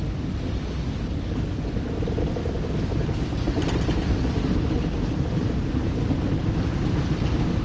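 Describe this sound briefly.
Freight train of CSX high-cube boxcars rolling past: steady rumble of steel wheels on rail.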